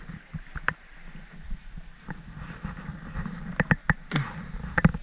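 Sharp knocks and clatters on a jon boat as a hooked pickerel is landed by hand, without a net, thickest about four to five seconds in, over a low steady rumble.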